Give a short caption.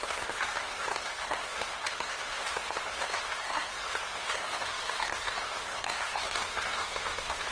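Steady rain.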